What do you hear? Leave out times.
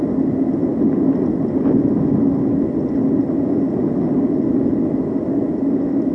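Riding noise from an e-bike moving along a paved street: steady wind rush on the microphone and tyre noise, with a steady low hum throughout.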